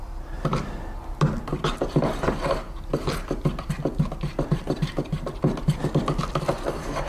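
A screwdriver stirring thick, settled enamel paint in a small metal tin: irregular scraping and light knocks of the shaft against the tin's sides and bottom, with one louder knock about one and a half seconds in.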